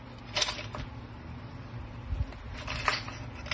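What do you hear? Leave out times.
Plastic vacuum flask being handled and turned over, making short clicks and rattles in a few separate bursts.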